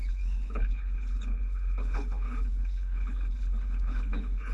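Steady low rumble of a tour boat under way on open water, with faint scattered passenger voices over it.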